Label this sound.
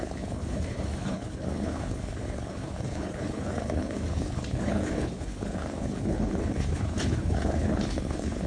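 cat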